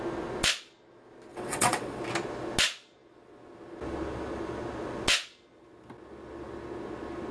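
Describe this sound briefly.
High-voltage transient generator firing pulses of around 15,000 volts into a multimeter under ESD survival testing.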